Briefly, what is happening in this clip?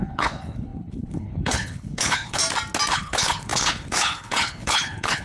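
Rapid gunfire from two shooters with revolvers and rifles, each hit answered by the ringing clang of a steel plate target. The shots come in quick strings with two short pauses.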